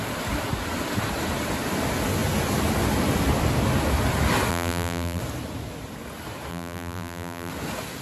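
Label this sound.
ocean waves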